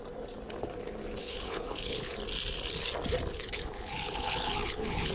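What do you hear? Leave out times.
Electric one-wheeled board rolling down a hail-dusted dirt trail: a steady motor whine under the hiss and crunch of the tyre on the ground.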